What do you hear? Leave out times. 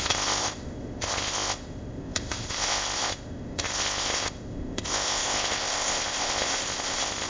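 MIG welding arc from a YesWelder Firstess MP200 crackling on 14-gauge mild steel, laid down as a dirty weld.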